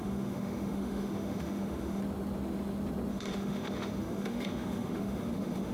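Steady low electrical hum of room tone, with a few faint light clicks about halfway through and near the end as small screws are tightened on a rifle scope's mounting rings.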